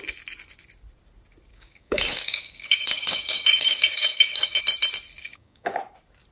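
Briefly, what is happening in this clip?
Plastic sequins and glitter pouring from small plastic jars into a glass dish: a dense patter of tiny clinks.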